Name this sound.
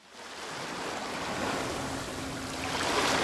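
waves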